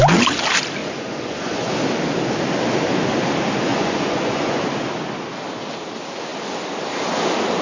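Sea waves washing on a shore: a steady rush of surf that swells, ebbs and swells again. It opens with a brief pitched sound with a sliding tone.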